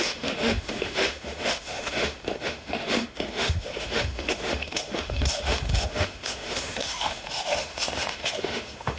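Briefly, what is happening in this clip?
Thick, snowy freezer frost being scraped and scooped by hand: a dense, crunchy scraping full of sharp crackles. It comes in loud stretches.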